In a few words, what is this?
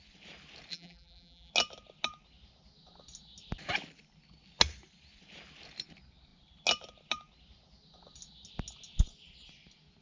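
camping stove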